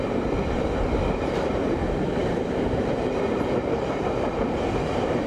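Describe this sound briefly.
Electric train running past on the line.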